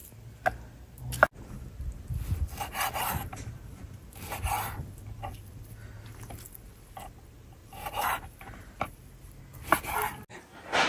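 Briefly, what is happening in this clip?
Chef's knife cutting raw chicken on a wooden cutting board: soft knocks of the blade on the wood and scraping as the meat is slid across the board.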